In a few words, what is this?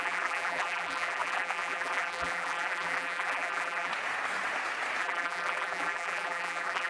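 audience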